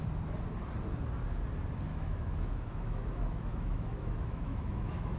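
Steady city street traffic noise: a continuous low rumble of engines and tyres.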